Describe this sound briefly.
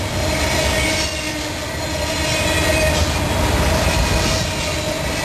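Freight train of autorack cars rolling past close by: a steady rumble and clatter of the wheels on the rails, with a steady high-pitched ringing tone held over it.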